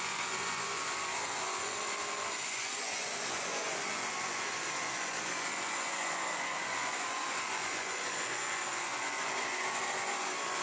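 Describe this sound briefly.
Handheld electric buffer running steadily with its buffing pad pressed against an aluminum truck rim, a continuous motor whine with rubbing noise.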